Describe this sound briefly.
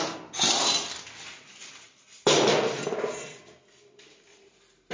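Several loud bursts of metal clanking and scraping as tools and the exhaust are worked free of a Toyota 1FZ straight-six engine.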